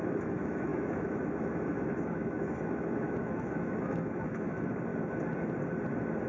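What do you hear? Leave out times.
A Boeing 737's CFM56 turbofan engines at takeoff thrust, heard inside the cabin as a loud, steady noise with a faint high whine, through the takeoff roll and liftoff.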